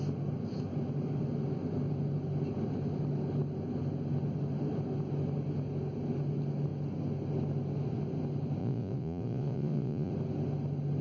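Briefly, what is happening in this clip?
Steady drone inside an airliner cabin on the ground: the jet engines and air systems running evenly, with a strong low hum.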